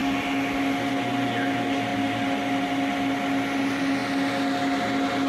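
Solbern rotary spice dispenser (volumetric cup filler) running: a steady electric motor hum with an unchanging tone.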